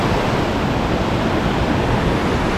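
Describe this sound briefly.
Ocean surf breaking and washing up a sandy beach, a steady rush of water.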